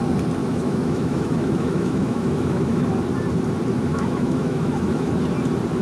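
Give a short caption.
Boeing 737 jet engines at low taxi power, heard inside the passenger cabin as a loud, steady, low hum that holds level throughout.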